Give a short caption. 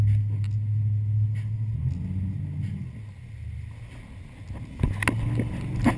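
Motorboat engine running at low revs.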